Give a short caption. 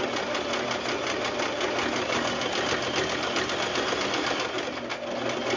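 Singer domestic sewing machine sewing a stretch-stitch hem through velour, the needle going in a fast, even rhythm.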